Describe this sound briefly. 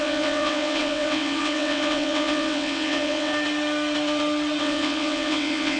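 CNC router spindle running at a constant steady whine while its bit carves relief grooves into a wooden door panel, with an even hiss from the cut over it.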